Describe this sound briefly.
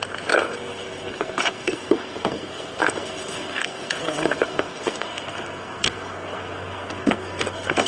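Soft rustles and scattered clicks of potting soil, roots and a plastic pot being handled as gloved hands lift turnip seedlings out to separate them.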